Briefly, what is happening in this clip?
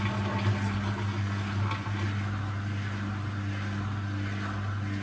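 Hoover Dynamic front-loading washing machine tumbling a wash load in water: a steady motor hum with water sloshing and swishing in the drum.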